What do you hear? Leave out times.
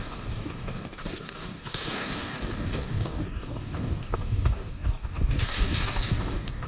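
Clinking and rattling at a welded-wire dog kennel, with a dog at a metal bowl inside it.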